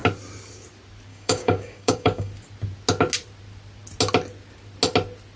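Push button under a solar inverter's display screen pressed about six times, each press a sharp pair of clicks, over a steady low hum.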